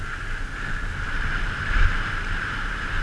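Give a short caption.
Wind rush and low rumble on a helmet-mounted camera during a fast downhill mountain-bike run, with the bike's irregular thumps and rattles over rough dirt trail.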